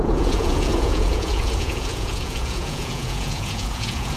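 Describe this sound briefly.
Simulated thunderstorm: thunder rumbles swelling and fading several times over a steady rain hiss.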